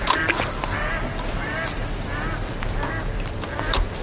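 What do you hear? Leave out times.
Ducks quacking in a run of short repeated calls, with a few sharp clicks.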